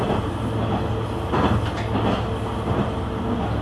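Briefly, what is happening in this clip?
KiHa 120 diesel railcar running, heard from inside the car: steady rolling noise with repeated knocks of the wheels over rail joints.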